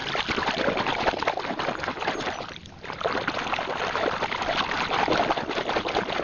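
Shallow muddy water splashing and sloshing as a hand scrubs a mud-caked plastic toy train back and forth in it, with a short pause about two and a half seconds in.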